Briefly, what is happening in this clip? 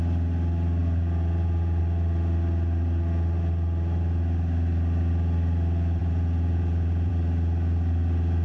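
Cessna 172SP's four-cylinder Lycoming IO-360 engine and propeller at full climb power just after take-off, heard inside the cabin as a steady, unchanging low drone with many overtones.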